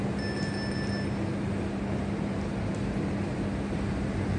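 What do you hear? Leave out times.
A steady mechanical drone with a constant low hum, unchanging in level.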